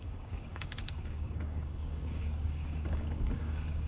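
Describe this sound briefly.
Mountain bike being ridden over dirt singletrack: a steady low rumble of tyres and moving air.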